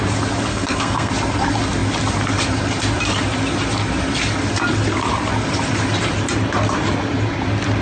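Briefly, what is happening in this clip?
A metal ladle clinking and scraping against a steel pot while stirring a simmering stew.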